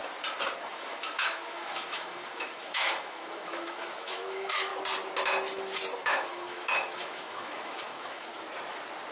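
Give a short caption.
Tile setter's trowel clinking, tapping and scraping on a ceramic floor tile and its mortar bed as the tile is laid: irregular sharp knocks.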